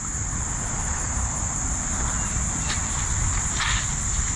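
Steady, high-pitched chorus of insects, crickets by their sound, shrilling without a break. A couple of faint clicks come about three and four seconds in.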